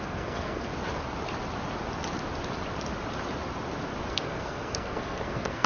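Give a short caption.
A steady hiss, with scattered light clicks and taps from a cardboard box and its paper inserts being opened and handled.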